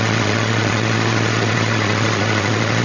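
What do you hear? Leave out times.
TimberKing 2220 portable band sawmill's engine idling as it warms up: a steady engine hum whose level steps up and down a few times.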